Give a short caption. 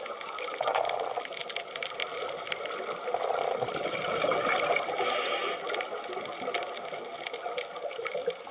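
Underwater ambience picked up by the camera.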